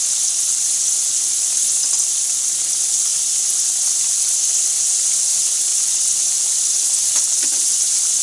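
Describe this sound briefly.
Hot oil sizzling steadily as chunks of food deep-fry in a frying pan.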